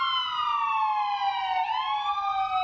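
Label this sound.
siren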